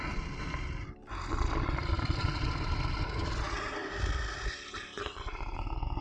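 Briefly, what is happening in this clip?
Lion roaring.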